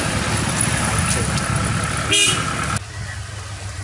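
Loaded goods truck's engine running with a low rumble, and a short horn toot a little over two seconds in; at about three seconds the sound cuts abruptly to a quieter engine running at a lower level.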